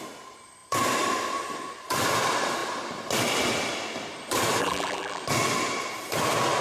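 Badminton rackets striking a shuttlecock back and forth in a rally, about six hits roughly a second apart. Each hit is followed by a long, echoing decay in the large metal-walled hall.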